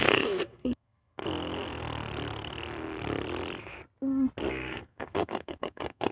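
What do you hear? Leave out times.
A person making truck engine noises with the mouth.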